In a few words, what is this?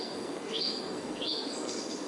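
bird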